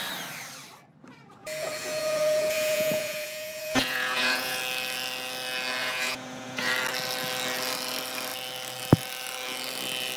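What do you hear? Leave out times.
Electric woodworking power tools running steadily on wood.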